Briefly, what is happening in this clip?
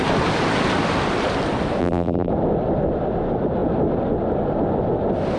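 Ocean surf and breaking waves with wind buffeting the microphone, heard up close from a camera mounted on a surfboard.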